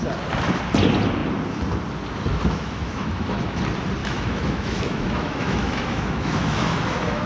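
Steady rush of wind noise on a player-worn camera's microphone while skating on an ice rink, with a few knocks from play on the ice.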